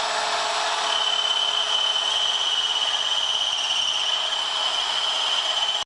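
Electric sander running steadily against a metal bumper support, a constant grinding whir with a high whine that comes in about half a second in. It cuts off abruptly shortly before the end.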